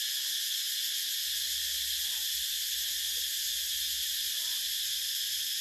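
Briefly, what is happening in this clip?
Cicadas calling in a loud, steady, high-pitched drone that never breaks.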